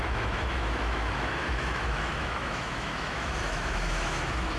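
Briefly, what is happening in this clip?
Steady outdoor street noise: a low rumble of wind on the microphone over distant road traffic.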